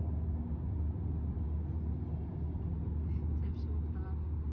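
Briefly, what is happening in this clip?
Road noise inside a moving car's cabin.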